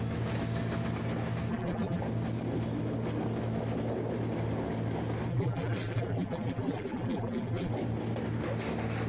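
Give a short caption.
Engine running steadily close by, a low even hum with no change in speed.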